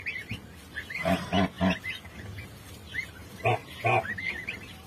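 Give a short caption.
A domestic goose giving about four short bursts of rapid, repeated low calls while her goslings peep continually in high, thin chirps.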